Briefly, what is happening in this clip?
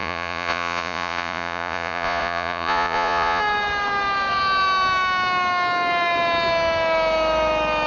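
Fire engine's mechanical siren coasting down in one long, slowly falling tone.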